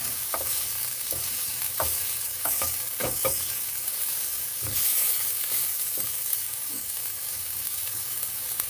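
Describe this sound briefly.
Chopped onions and bell peppers sizzling in a nonstick frying pan while a slotted spatula stirs and scrapes them, with scattered light knocks of the utensils against the pan.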